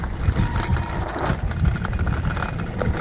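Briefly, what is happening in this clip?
Mountain bike rolling fast downhill over a rough dirt and stony trail.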